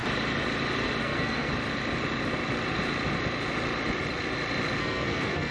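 Motorcycle running at a steady speed on the move, its engine hum under a continuous rush of riding noise.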